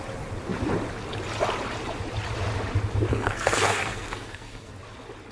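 Small waves washing and lapping against the shore in irregular swells, the biggest about three and a half seconds in.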